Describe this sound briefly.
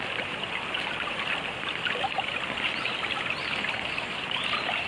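Shallow water running along a narrow ditch: a steady babbling trickle and splash with many small quick rises and falls, and birds calling faintly now and then.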